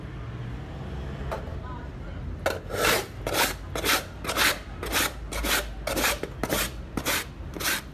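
A hand scraper is shaved across a block of ice, making shaved ice. It gives about eleven rasping strokes, roughly two a second, starting about two and a half seconds in.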